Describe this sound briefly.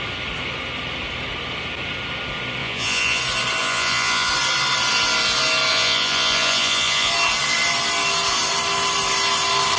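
Table saw running.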